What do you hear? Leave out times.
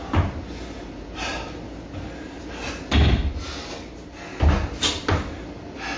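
Box jumps onto a homemade wooden plyometric box.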